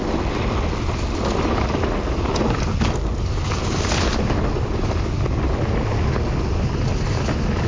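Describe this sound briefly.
Wind buffeting the camera microphone and tyres rumbling over a dirt trail as a Haibike FullSeven LT5.0 electric mountain bike descends at speed.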